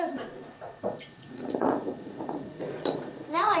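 Several sharp clicks and one louder knock of a small wooden spinning top on a wooden floor: a spin that doesn't take. A girl's voice is heard near the end.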